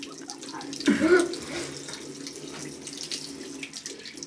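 Tap water running into a sink, with a short voice sound about a second in.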